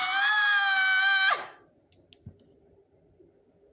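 A woman's loud, high-pitched scream, held steady and breaking off with a falling pitch about one and a half seconds in. A few faint clicks follow.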